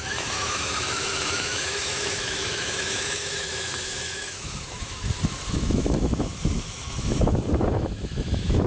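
Electric motor and geared drivetrain of a tracked 1/10-scale RC crawler whining steadily under throttle, after a brief drop near the start. From about halfway on, irregular low rumbling thumps cover the whine.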